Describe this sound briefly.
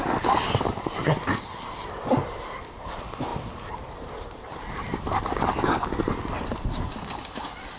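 Two retrievers, a curly coated retriever–labrador cross and a Murray River curly coated retriever, playing rough.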